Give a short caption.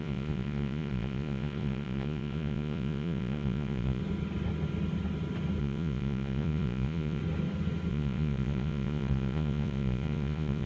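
Embraer EMB 120 Brasilia's turboprop engines and propellers running at low power as the aircraft taxis, heard inside the cabin: a steady deep drone with a faint steady whine above it.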